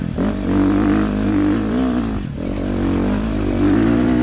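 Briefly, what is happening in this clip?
Dirt bike engine riding a rough trail, revving up and down over and over, with knocks and rattles.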